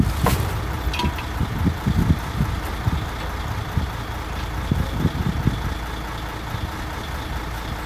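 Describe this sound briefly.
Heavy truck's diesel engine idling, a steady hum.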